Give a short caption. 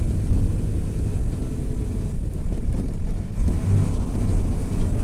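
Marcopolo Senior Midi bus on the move, heard from inside the cabin: the diesel engine and road noise make a loud low rumble.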